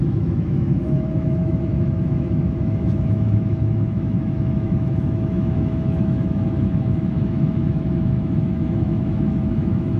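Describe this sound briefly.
Jet airliner cabin noise during the climb after takeoff: a steady low rumble of the engines and rushing air.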